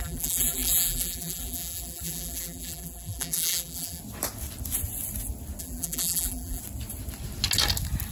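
Wood fire burned down to glowing embers, crackling with scattered sharp pops and ticks, the strongest about three and a half seconds in and again about seven and a half seconds in, over a low steady rumble.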